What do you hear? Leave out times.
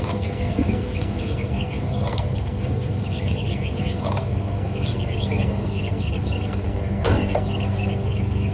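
Outdoor ambience: a steady low hum under many faint, high, rapid chirps that come in clusters.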